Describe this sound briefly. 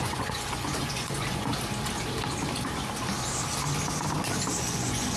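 Irregular water drops pattering and ticking, dripping from wet trees and surfaces after rain.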